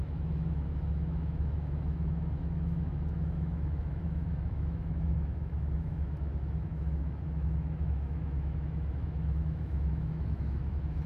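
Steady low rumble of tyre, road and engine noise heard inside a car's cabin while cruising at motorway speed.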